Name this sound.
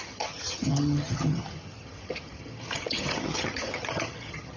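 plastic bag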